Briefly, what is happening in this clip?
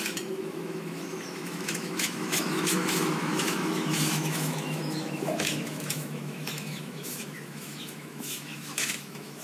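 Kitchen knife cutting through a papaya on a steel plate: scattered small clicks and knocks as the blade and fruit touch the metal plate.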